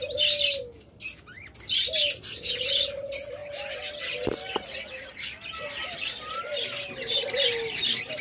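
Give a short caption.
Doves cooing.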